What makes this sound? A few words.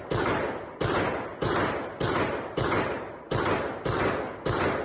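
pistol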